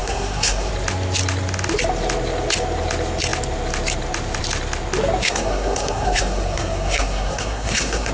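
Homemade cold-porcelain clay of cornstarch and white glue, still wet and slime-like, being squished and stretched in gloved hands. It makes irregular sticky clicks and pops, several a second. A soft steady chord underneath starts again about every three seconds.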